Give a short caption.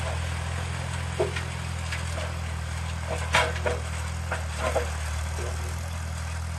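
Vintage Allis-Chalmers tractor's four-cylinder engine running steadily, with occasional sharp metallic clanks.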